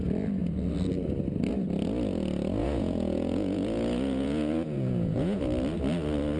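Motocross bike engine heard onboard, revved hard over and over, its pitch climbing and dropping with each throttle opening and shift, the swoops coming faster and more regular in the second half.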